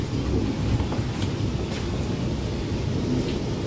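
Tram running along the track, a steady low rumble heard from inside the car.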